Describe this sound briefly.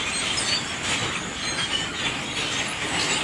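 A large flock of blackbirds calling all at once: a dense, steady chorus of many overlapping squeaks and chatter.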